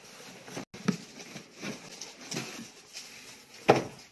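Cardboard being handled: a shoebox slid and lifted out of a corrugated shipping box, with scattered rustles and scrapes and one loud knock about three and a half seconds in.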